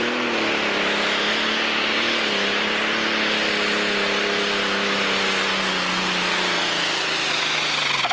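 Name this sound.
tractor engine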